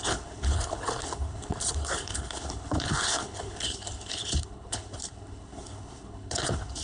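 Paper rustling and crinkling off and on as envelopes and paper scraps are handled and set down on a cutting mat, with a sharper rustle about two and a half seconds in and another, the loudest, about six and a half seconds in.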